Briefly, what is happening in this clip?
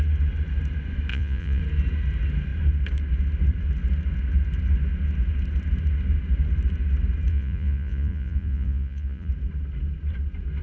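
A car driving on wet streets in the rain, heard from a GoPro on the hood: a steady low rumble of wind, tyres and engine, with scattered sharp ticks of raindrops hitting the camera.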